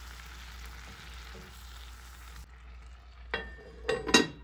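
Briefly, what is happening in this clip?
Peach slices in brown sugar syrup sizzling in a frying pan while a silicone spatula stirs them.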